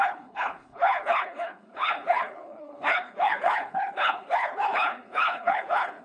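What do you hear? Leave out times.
Several miniature schnauzers barking in frequent, overlapping bursts with a few short lulls, set off by squirrels in the yard outside.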